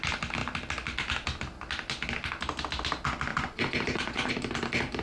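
Fast typing on a Ducky One 2 Mini 60% mechanical keyboard with hand-lubed Cherry MX Silver (Speed) linear switches: a rapid run of key clicks, with brief breaks about one and a half and three and a half seconds in.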